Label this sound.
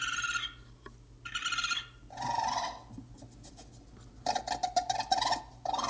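hare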